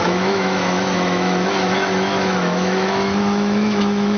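Rally car engine heard from inside the cabin, held at high revs with a steady note that climbs slowly, over road noise. A short click about four seconds in.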